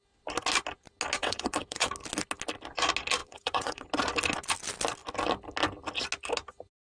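Plastic and metal parts of a GFCI outlet clicking, snapping and rattling as its black plastic housing is pulled apart by hand. It is a quick irregular run of small clicks that starts about half a second in and stops shortly before the end.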